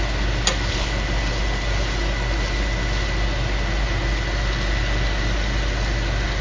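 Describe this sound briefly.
Food sizzling as it fries in a pan.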